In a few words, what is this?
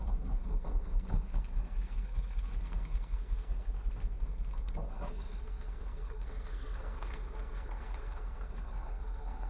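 frying pan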